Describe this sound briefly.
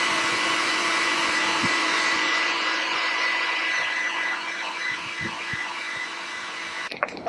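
Handheld hair dryer blowing steadily on a kitten's wet fur.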